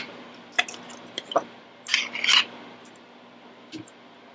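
Metal measuring cup scraped and tapped while mayonnaise is emptied out of it into a blender jar: two short faint scraping sounds, one at the start and one a little after two seconds in, with a few light clicks between them and another near the end.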